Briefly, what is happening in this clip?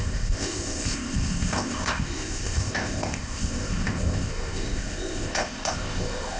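A steel ladle stirs and scrapes cooked raw jackfruit and masala around a nonstick kadai, with the wet curry sizzling after a splash of water. The ladle clicks sharply against the pan several times.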